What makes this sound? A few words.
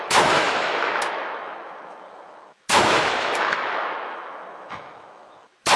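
rifle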